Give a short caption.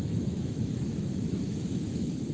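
Stormy sea surf.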